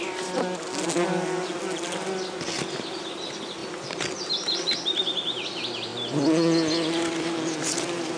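Bumblebees buzzing around linden blossom: a steady droning hum, swelling louder about two-thirds of the way through as a bee passes close.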